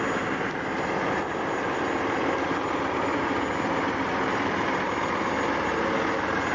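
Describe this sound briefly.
Semi-truck diesel engine idling up close, a steady loud run.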